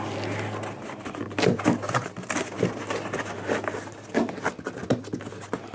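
Hands working the corner clips of a large cardboard shipping carton: scattered faint knocks, taps and scrapes as the clips are pushed in through the cardboard.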